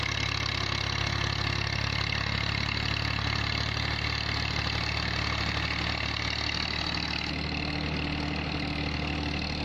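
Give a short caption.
Massey Ferguson 240 tractor's three-cylinder diesel engine running steadily under load, dragging a cultivator and wooden levelling plank through a flooded rice field.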